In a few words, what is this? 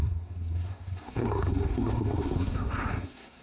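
lion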